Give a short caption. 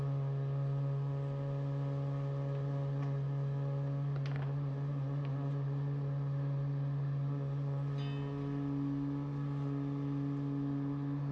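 Truck-mounted high-pressure drain-jetting pump running steadily at one pitch while jetting a sewer line.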